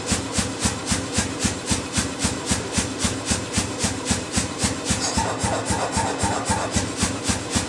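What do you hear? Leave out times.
Say-Mak SPH-60 self-contained air hammer running just after being switched on.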